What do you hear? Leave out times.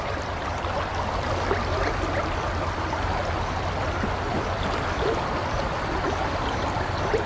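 Steady, fairly quiet flow of river water with a low hum underneath, gradually getting a little louder.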